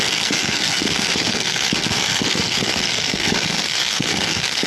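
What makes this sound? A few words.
fireworks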